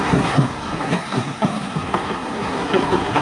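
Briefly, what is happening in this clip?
Steam tank locomotive NER No. 1310, an 0-4-0T, working a train past.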